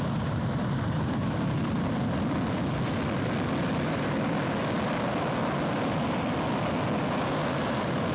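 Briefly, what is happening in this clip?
MiG-21 LanceR C fighter's Tumansky R-13 turbojet running at full power and on afterburner for a take-off run: a loud, steady jet noise.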